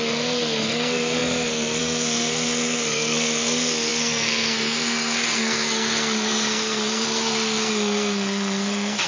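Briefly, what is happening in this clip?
Turbocharged diesel engine of a Case IH 335 Pro Stock pulling tractor running at high revs.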